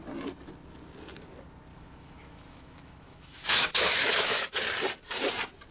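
Hopper-type compressed-air plaster sprayer shooting sand-clay plaster onto a wall in three loud hissing blasts, the first and longest about a second, starting a little past halfway. Before them, softer scraping as the hopper is loaded with the mix.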